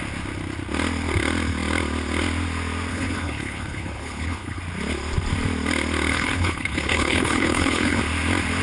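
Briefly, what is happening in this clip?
ATV (quad) engine running hard on a camera mounted on the machine, swelling and easing as the throttle is worked.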